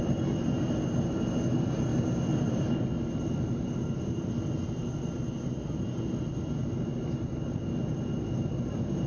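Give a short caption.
Cabin noise of a Boeing 777 on descent, heard from a window seat beside its General Electric GE90-85B turbofan.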